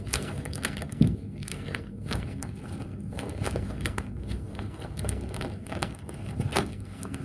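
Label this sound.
plastic wrap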